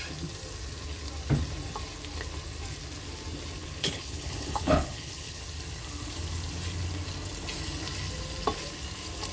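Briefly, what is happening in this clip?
Food sizzling as it fries in a pan while being stirred, with a utensil knocking against the pan several times at irregular moments.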